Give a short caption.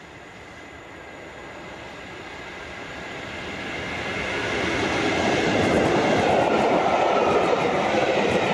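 A passenger train approaching and passing close by.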